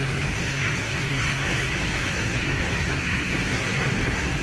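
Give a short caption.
Motorcycle engine running with a steady low hum.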